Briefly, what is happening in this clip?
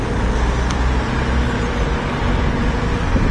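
Wind buffeting the camera microphone and tyre rumble from an electric scooter riding along a city street, with car traffic around.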